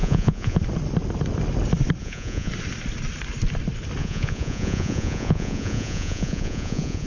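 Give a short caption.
Mountain bike descending a rough gravel and dirt trail at speed: tyres crunching over loose stones and the bike rattling and knocking over bumps, with wind rushing over the camera's microphone.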